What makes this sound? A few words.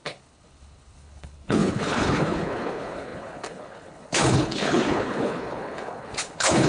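gunshot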